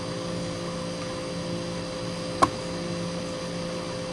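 Steady low electrical hum, with one sharp click about two and a half seconds in as a small glass bottle is set down on the bench.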